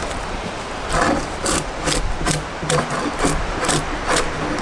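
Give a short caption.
A DeWalt cordless drill driving screws into a wooden plank.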